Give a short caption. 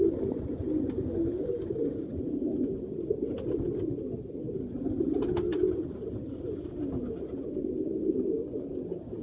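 A loft full of Serbian highflyer pigeons cooing continuously, many birds overlapping into one low, steady warble, with a few sharp taps here and there.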